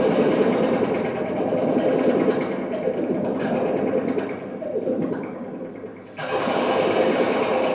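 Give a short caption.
Disarm violin, an instrument built from decommissioned firearm parts, bowed continuously. It gives a rough, grating tone over a steady held pitch.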